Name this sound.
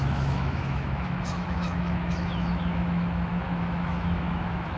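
goose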